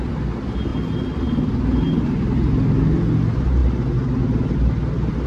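Low steady rumble that swells through the middle and then eases, with a faint high tone twice near the start.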